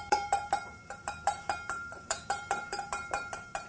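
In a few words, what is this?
utensil and bowl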